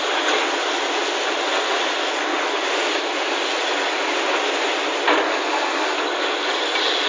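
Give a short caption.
Borewell drilling rig running, with compressed air blasting muddy water and rock cuttings out of the borehole around the drill pipe: a steady hissing rush that slowly grows louder.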